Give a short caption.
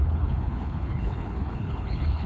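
Steady low outdoor rumble.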